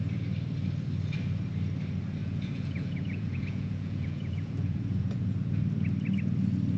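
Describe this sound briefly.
A steady low engine drone from an unseen motor.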